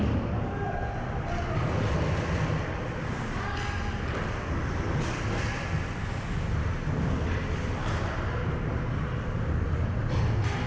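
Ice hockey rink ambience: a steady low rumble with scattered thuds and knocks against the boards, and a faint murmur of voices.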